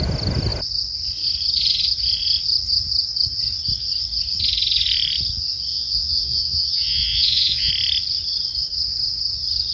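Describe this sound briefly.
Crickets trilling steadily and high.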